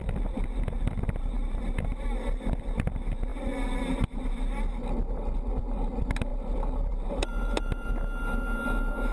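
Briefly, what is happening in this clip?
Mountain bike rolling fast over a dirt singletrack trail, heard through a bike-mounted action camera: a constant rumble of tyre and wind with steady rattling and knocks from the bike and camera mount over roots and bumps.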